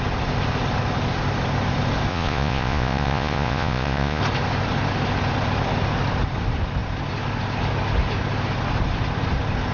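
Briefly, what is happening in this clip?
Emergency vehicle engine idling: a steady low drone under a continuous rushing noise.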